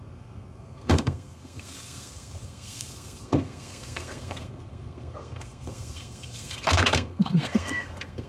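Playing cards being handled on a wooden table in a quiet room: a sharp tap about a second in, a fainter one at three and a half seconds, and a louder cluster of clicks near seven seconds.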